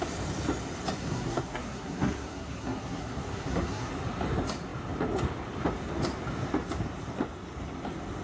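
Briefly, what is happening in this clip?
Steam-hauled passenger train rolling slowly past over station pointwork.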